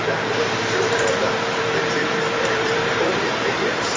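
A few faint, sharp computer mouse clicks, a small cluster of them about a second in, over a steady low hum and hiss of room tone.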